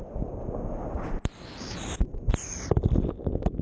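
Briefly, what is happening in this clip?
Whitewater rushing and crashing around a kayak on a steep creek rapid, heard close up from a camera riding on the paddler.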